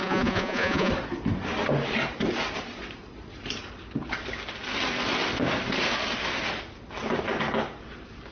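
Paper and cardboard rustling and crinkling as a subscription box is unpacked: tissue paper and a magazine being handled, with light knocks of products against the box. The rustling comes and goes, loudest a little past five and a half seconds in.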